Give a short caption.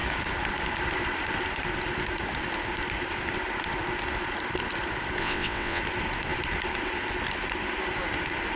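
Steady rush of airflow over an action camera's microphone during a tandem paraglider flight, with a constant scatter of small crackles and ticks.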